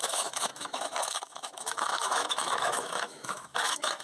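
Hot Wheels blister pack being torn open by hand: the clear plastic blister crinkling and crackling in irregular bursts as it is peeled off the cardboard card.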